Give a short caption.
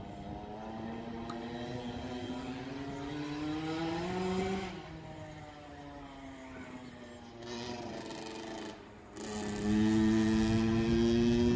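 A small dirt bike engine running under throttle.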